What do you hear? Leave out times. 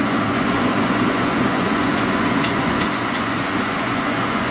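Diesel farm tractor engines working under load as they pull reversible ploughs through stubble.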